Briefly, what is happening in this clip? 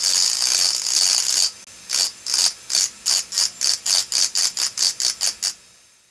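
Engraving drill's small burr grinding into an optical crystal glass block, a high gritty grinding.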